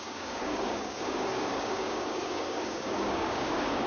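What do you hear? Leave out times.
Concrete block-making plant machinery running, the aggregate hopper's belt conveyor and nearby machines giving a continuous loud mechanical rumble and rattle.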